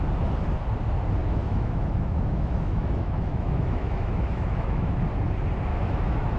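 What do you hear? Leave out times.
A car driving along a city street.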